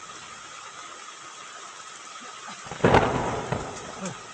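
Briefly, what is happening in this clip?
Heavy rain hissing steadily through a thunderstorm.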